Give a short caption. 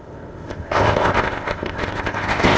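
A short knock.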